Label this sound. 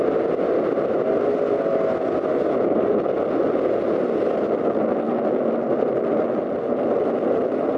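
race car engine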